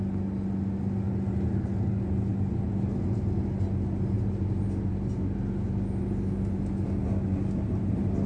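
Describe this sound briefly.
Airport Rail Link electric train running at speed, heard from inside the carriage.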